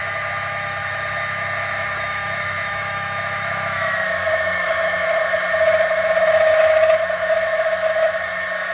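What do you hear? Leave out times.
Small hobby mini lathe's electric motor running with a steady whine while the tool cuts a workpiece turning in the chuck.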